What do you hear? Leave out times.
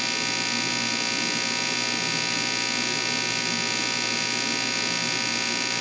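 Steady electrical hum and hiss, unchanging throughout, with no distinct chewing or other events standing out.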